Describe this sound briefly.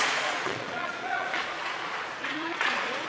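Ice hockey game in a rink: spectators' voices and shouts with sharp knocks of sticks, puck and bodies hitting the boards and glass.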